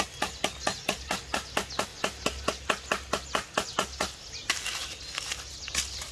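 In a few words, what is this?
strikes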